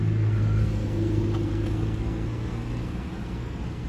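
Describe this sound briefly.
The last covered hopper cars of a freight train rolling away over the rails in a steady low rumble.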